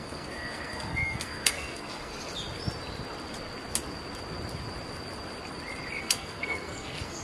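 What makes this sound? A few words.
twig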